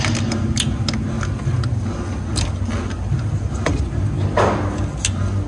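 Scattered sharp metallic clicks and clinks of a hand tool against engine parts, with a brief scraping rustle about four and a half seconds in, over a steady low hum.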